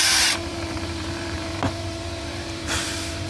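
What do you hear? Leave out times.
Cordless drill boring small holes into a wooden speaker front panel.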